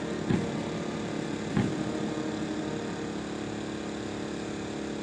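Steady machinery drone with several constant tones, like engines or generators running at idle. Two short knocks come about half a second and about two seconds in.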